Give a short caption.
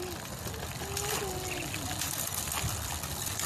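Road bike drivetrain turning with the rear wheel spinning: the chain running over a newly fitted 11-36T cassette and through the rear derailleur, making a steady low whir with a few sharp clicks scattered through.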